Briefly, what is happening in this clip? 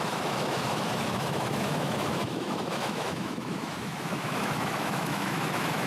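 Steady rushing of surf and wind on the microphone, with a wood campfire burning and giving an occasional crackle.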